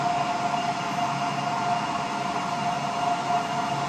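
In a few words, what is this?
machine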